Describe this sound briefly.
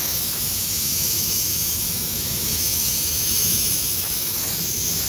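Gravity-feed automotive spray gun hissing steadily as compressed air atomises clear coat onto a car bonnet.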